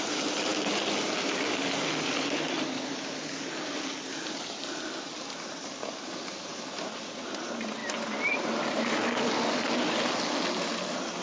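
Mountain bike tyres rolling over a rough dirt road, with wind on the microphone and a few knocks and rattles from the bike.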